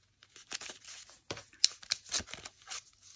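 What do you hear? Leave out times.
Paper banknotes counted by hand, flicked from one hand to the other.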